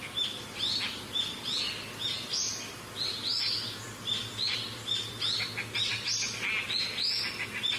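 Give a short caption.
Small birds chirping continuously.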